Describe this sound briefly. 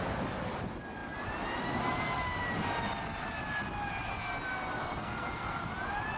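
Traffic passing.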